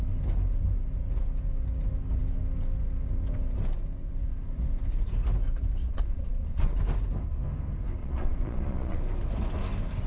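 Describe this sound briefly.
Caterpillar 335 excavator running steadily under work, with irregular knocks and scrapes of rock against the bucket.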